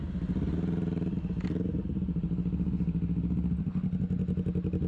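Motorcycles running at low speed on a dirt track, a steady engine note that turns to a rapid pulsing toward the end as the bikes slow to a stop.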